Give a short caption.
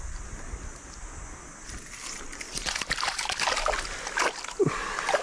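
Water splashing and sloshing as a small grouper is dropped back into shallow seawater and thrashes away.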